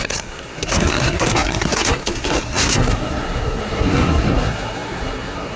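Strong typhoon wind buffeting the microphone in gusts over the rush of heavy storm surf breaking against a sea cliff. The gusts ease about three seconds in, leaving a steadier roar of wind and surf.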